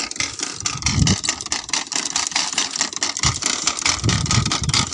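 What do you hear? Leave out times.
Dry corn stalks and crop residue crunching and crackling underfoot on tilled soil, with light rattling and a few dull thuds.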